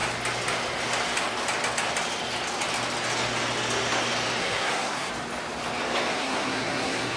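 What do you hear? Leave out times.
Electric garage door opener running, its motor giving a steady low hum while the sectional door rattles along its tracks.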